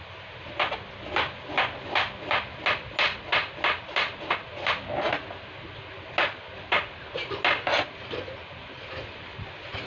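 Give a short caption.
A kitchen knife chops bamboo shoots (labong) on a plastic cutting board.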